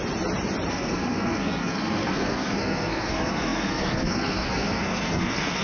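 Airport apron ambience: a steady rushing noise with a low hum underneath.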